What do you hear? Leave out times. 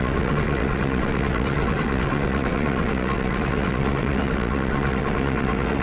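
Sumitomo SH210 excavator's diesel engine idling steadily, a constant low hum.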